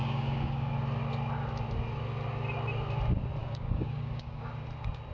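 Car engine running with a steady low hum, the note dropping and getting softer about three seconds in, over road noise and a few sharp clicks.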